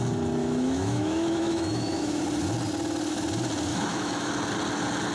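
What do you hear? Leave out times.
Drag cars' engines revving.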